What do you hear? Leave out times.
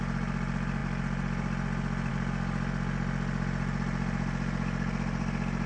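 Kubota L2501 compact tractor's three-cylinder diesel engine running steadily.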